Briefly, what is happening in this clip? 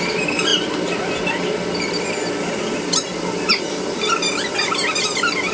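A steady high-pitched whine and hum from the running machine tool.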